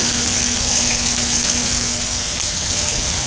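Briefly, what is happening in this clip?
Fountain water splashing steadily into its pool, a continuous hiss.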